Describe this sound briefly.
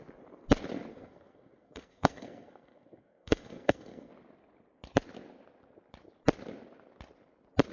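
Aerial fireworks going off overhead.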